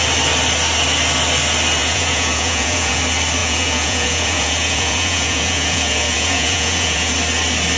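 Spillrite pneumatic air vacuum running in reverse, pumping fluid out through its hose into a bucket: a steady, loud rushing hiss of air and liquid that comes on suddenly at the outset.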